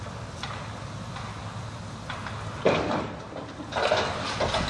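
Wrecking ball slamming into a brick-and-steel building wall: a sudden loud crash about three seconds in, then a second stretch of crashing and clattering debris about a second later, over a steady low rumble.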